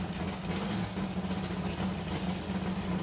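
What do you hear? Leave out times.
Carbureted big-block Chevrolet V8 in a 1981 Malibu drag car, idling steadily.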